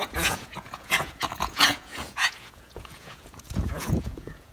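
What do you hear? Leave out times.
A small dog barking and scuffling during a chase, mixed with irregular knocks and rubbing from a phone jostled in a running hand.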